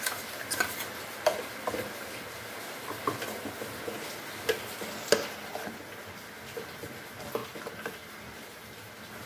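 Steel spoon scraping a mixer jar and stirring thick jackfruit and coconut in a pressure cooker pot: irregular clinks and scrapes of metal on metal, more frequent in the first half and sparser later.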